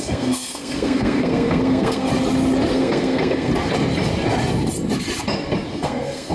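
Tobu electric commuter train passing close by, its wheels clacking irregularly over the rail joints, with a steady hum through the middle of the pass.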